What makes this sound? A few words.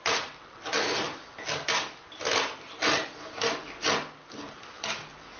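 razor blade scraping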